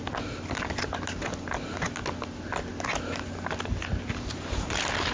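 Rubber-band-powered butterfly toy crinkling and clicking in the fingers as its wings and rubber band are handled and wound, with a louder rustle about four and a half seconds in.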